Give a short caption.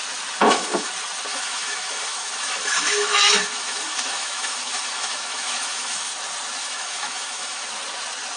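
Chicken breast and mung bean sprouts sizzling in a stainless steel frying pan, a steady hiss, with a few knocks and scrapes of a metal spatula against the pan.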